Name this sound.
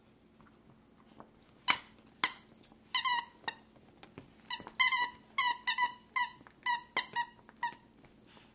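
dog toy squeaker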